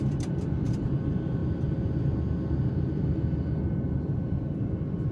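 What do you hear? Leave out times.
Steady cabin noise inside a jet airliner in its climb: a constant low rumble of engines and airflow with a few faint steady hums.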